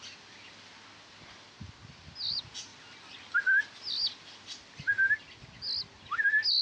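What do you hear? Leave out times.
Young hand-fed songbird chicks giving begging chirps.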